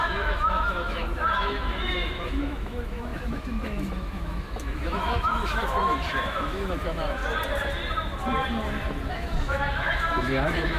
konversationen wartender taxifahrer an kölns touristenmeile dom - zufalls aufnahmen an wechselnden tagen
soundmap nrw: social ambiences/ listen to the people - in & outdoor nearfield recordings